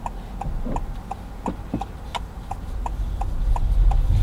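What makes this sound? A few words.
turn indicator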